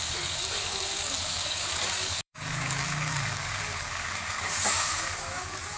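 Vegetable curry frying in a metal kadai over a wood fire, a steady sizzle. Almost five seconds in, water poured from a steel bowl hits the hot pan with a louder hiss that then settles back. The sound cuts out briefly about two and a half seconds in.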